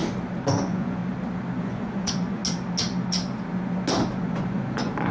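Casino chips clicking together as they are handled, stacked and racked: a string of short, sharp clacks, loudest about half a second in and again past the middle, over a steady low hum.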